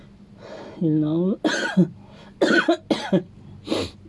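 A man coughing about four times in quick, short bursts over the last two seconds, after a brief voiced sound from the throat.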